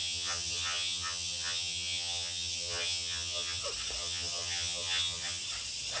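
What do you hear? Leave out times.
Wooden spoon scraping dried potato starch through a fine metal mesh sieve.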